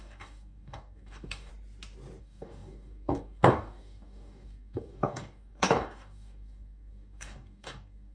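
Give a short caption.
Wooden rolling pin rolling out shortcrust pastry dough on a granite worktop: soft rubbing broken by irregular knocks as the pin bumps the stone.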